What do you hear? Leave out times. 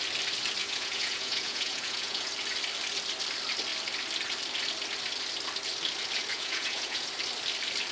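Flour-battered small fish deep-frying in hot oil in an aluminium wok: a steady sizzle with dense, fine crackling.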